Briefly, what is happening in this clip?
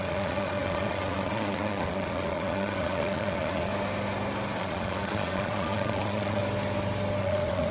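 Small automatic screw oil press running while pressing oil: a steady motor hum with a constant higher whine.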